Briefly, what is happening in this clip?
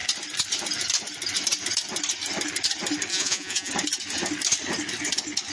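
Old black stationary diesel engine running steadily, its large flywheels and flat drive belt turning, with a rapid, even clatter.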